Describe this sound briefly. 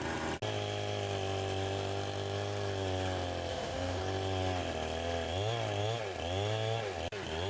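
Chainsaw running and cutting wood, its engine pitch wavering up and down under load.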